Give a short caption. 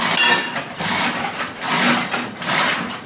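Metal lifting gear clicking and clinking as a heavy window is hoisted on straps.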